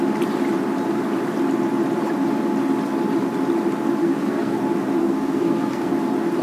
Ein leichtes leises Brummen - heima®t geislingen rohrach ende des wegs
Schon oft hier gestanden, am Ende des Wegs, denn die eigentliche Weiterführung ist einfach nicht mehr existent. Dafür wird man hier immer mit einem leichten leisen Brummen belohnt, welches der Teil der Rohrach hervorruft, welcher sich unter der Mühle hindurch schlängelt.
Ein kleiner Beitrag zum World Listening Day 2014 #WLD2014 #heima®t
heima®t - eine klangreise durch das stauferland, helfensteiner land und die region alb-donau